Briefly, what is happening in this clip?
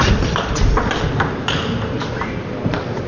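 Table tennis rally: the plastic ball clicks off the rackets and the table at an irregular pace.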